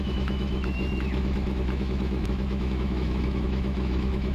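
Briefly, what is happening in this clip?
An engine idling steadily at a constant pitch, with no revving.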